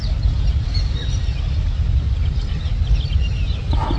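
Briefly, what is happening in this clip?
Small birds chirping and twittering in many short, high calls, over a steady low rumble.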